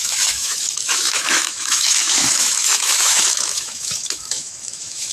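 Dry bamboo leaves, grass and twigs rustling and crackling as someone pushes through undergrowth, with irregular snaps of small stems. The rustling is densest in the middle and thins out near the end.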